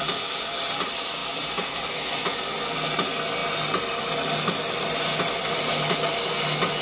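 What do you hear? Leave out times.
The small battery-powered electric motor and tin gear and belt mechanism of a 1957 Stuctoy Explorer and Vanguard tracking station toy running with a steady whir and a regular click.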